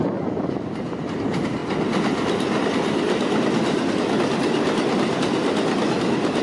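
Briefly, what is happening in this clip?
R188 7 subway trains running through the station, their wheels clattering on the rails.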